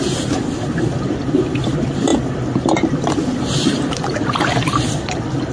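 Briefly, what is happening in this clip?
Small stream trickling steadily, with a few scattered knocks and clicks as bottles are handled at the water's edge.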